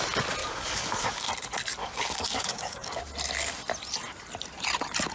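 A dog biting and mouthing at a white root vegetable in loose soil, with irregular crunching and scraping sounds.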